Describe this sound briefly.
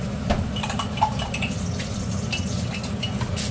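Large lidded stockpot of chicken and broth boiling on the stove.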